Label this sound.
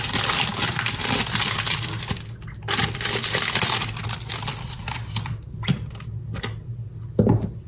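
plastic wrap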